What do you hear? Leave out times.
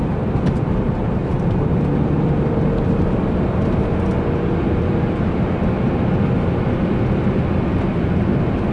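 BMW E46 M3's S54 straight-six engine running steadily at cruising speed, heard inside the cabin together with constant tyre and road noise.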